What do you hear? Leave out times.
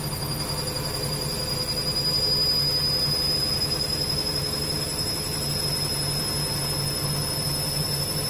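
Hoover front-loading washing machine on an interim spin of about 700 rpm with an unbalanced load.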